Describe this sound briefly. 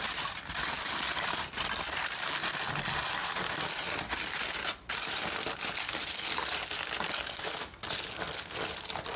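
Aluminium foil crinkling and crumpling as it is folded and pressed tight by hand, with a few brief pauses.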